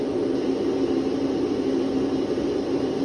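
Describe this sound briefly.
Electric vacuum cleaner running steadily: an even rush of air over a constant motor hum, with no change in speed.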